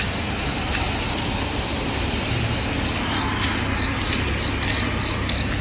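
Crickets chirping in an even rhythm, about three high chirps a second, clearest in the second half, over a steady low rumble.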